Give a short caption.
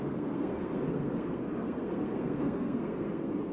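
Metro train running between stations, heard from inside a crowded car: a loud, steady rumble of wheels on rail and traction gear.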